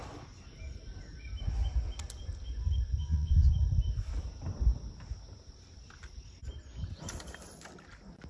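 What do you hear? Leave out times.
Outdoor lake ambience.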